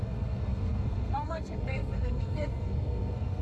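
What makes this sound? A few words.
truck engine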